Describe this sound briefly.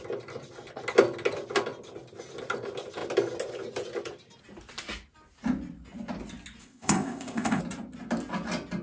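Screw being worked out of a microwave's high-voltage capacitor mount: irregular clicks and metal rattles, with a low whir in several stretches.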